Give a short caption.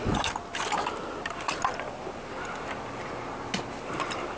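Irregular metal clicks and clanks of a pipe wrench and scrap metal being handled.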